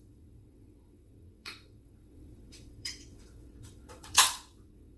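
Fingernail clicks and scratches on the ring pull of a freezer-chilled Coca-Cola can, then, a little over four seconds in, the tab cracks the can open with one short, sharp burst of hiss.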